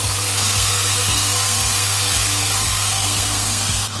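Chopped tomatoes and onions sizzling in hot oil in a non-stick kadhai: a loud, steady frying hiss.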